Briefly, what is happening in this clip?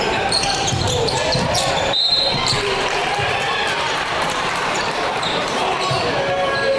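Live basketball game in a gym: a steady murmur of crowd voices, with a basketball bouncing on the hardwood floor over and over.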